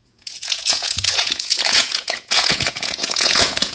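Foil wrapper of a Magic: The Gathering collector booster pack crinkling and tearing as it is ripped open by hand, a dense crackle starting about half a second in.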